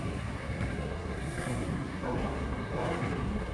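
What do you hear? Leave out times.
Pacific National diesel freight train passing close by.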